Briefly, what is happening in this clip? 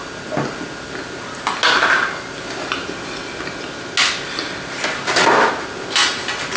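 A person biting into and chewing a lemon-filled iced donut, with a few short knocks and rustles of handling.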